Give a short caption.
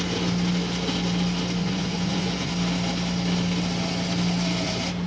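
A fully automatic coffee machine under a steady low hum.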